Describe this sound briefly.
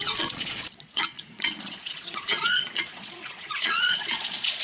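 Running, splashing water with short chirps over it, broken by two abrupt cuts.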